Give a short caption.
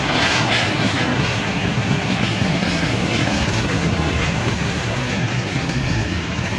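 Freight train of tank cars rolling past at speed.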